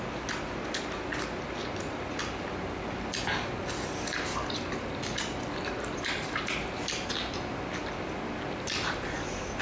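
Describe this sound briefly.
Close-miked eating of sauce-coated clam meat: wet chewing and slurping with many short, sharp clicks and smacks.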